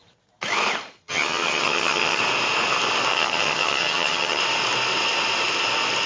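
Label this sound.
hand blender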